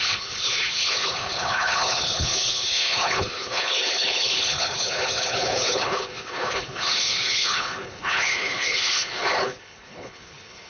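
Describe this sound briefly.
Hand-held electric dryer blowing air into the rear hub housing of a motorcycle's single-sided swingarm to dry it after a wash-down.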